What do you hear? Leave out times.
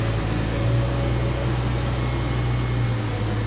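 Komatsu wheeled excavator's diesel engine running with hydraulic whine, its pitch stepping up and down as the machine works.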